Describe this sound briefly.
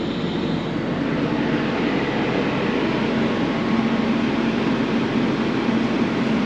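A steady engine drone runs throughout.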